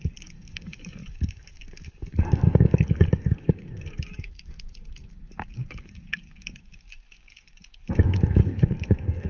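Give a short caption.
Water gurgling and sloshing around an underwater camera, with scattered sharp clicks and knocks and three longer surges of rushing water.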